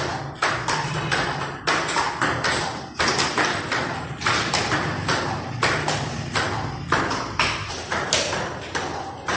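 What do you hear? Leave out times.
Table tennis balls fed one after another from a basket in a multiball drill.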